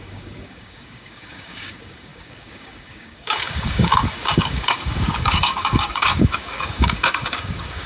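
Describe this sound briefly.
Tin-can sheet metal being worked by hand: irregular clicks, scrapes and knocks as the tin is handled and cut.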